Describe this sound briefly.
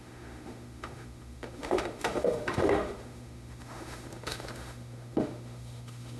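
Hard plastic parts of a Honda Civic's air intake and air filter box being handled and pressed into place: a string of irregular clicks and knocks.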